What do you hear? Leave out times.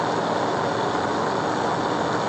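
Steady wind, road and engine noise inside a police patrol car running flat out, growing slightly louder as it accelerates to about 140 mph.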